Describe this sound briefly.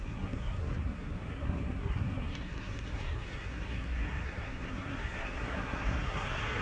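Steady wind rumble on the microphone with road noise from moving along a street, and passing cars each rising and falling in a whoosh.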